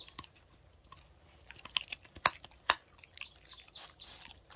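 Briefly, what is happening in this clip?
Dog chewing a piece of meat held in a hand, with sharp, irregular clicks of its teeth.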